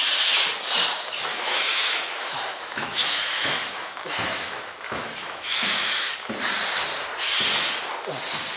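Heavy, laboured breathing drawn in and out through the valves of an altitude training mask during a loaded stair climb. It comes as noisy, hissing breaths, a loud one about every second and a half with softer ones between: the breathing of someone exhausted by the effort.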